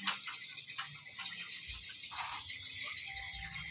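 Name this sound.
animal chorus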